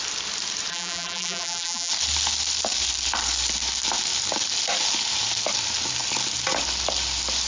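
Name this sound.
frying food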